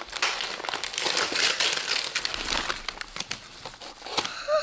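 Shiny foil Christmas wrapping paper crinkling and tearing as a present is unwrapped by hand, dying down about four seconds in.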